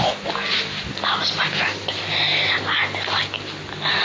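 A person whispering in short breathy strokes, over a steady low hum that starts just after the beginning and stops near the end.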